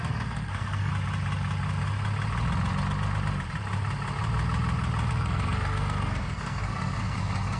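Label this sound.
diesel engine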